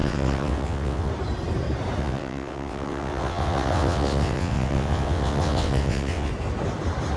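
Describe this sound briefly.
Freight train of autorack cars rolling past close by: a steady, loud rumble of steel wheels on rail with recurring clickety-clack as the wheel sets go by.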